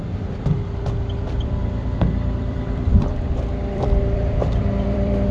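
Rollback tow truck's engine running at a steady idle, with a few scattered knocks and footsteps alongside it, the loudest a low thump about three seconds in.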